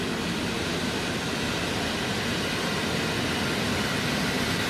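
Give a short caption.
Intercity passenger train hauled by an EP09 electric locomotive running at the platform.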